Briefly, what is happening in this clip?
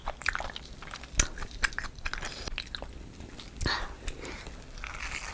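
Close-miked biting, crunching and chewing of Cheetos-crusted rice paper rolls: a steady run of sharp crunches with chewing between bites.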